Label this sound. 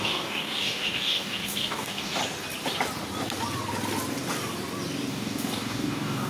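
birds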